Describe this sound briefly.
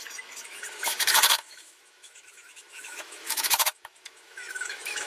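Cordless drill-driver driving screws into wooden boards.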